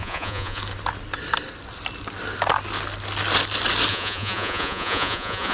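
Thin plastic carrier bag crinkling and rustling in irregular handfuls, with scattered sharp crackles, over a low steady hum.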